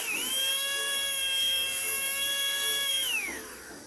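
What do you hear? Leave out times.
Small brushed DC toy motor running on a single battery cell.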